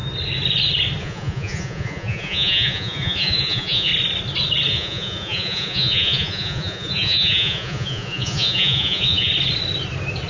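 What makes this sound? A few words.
bird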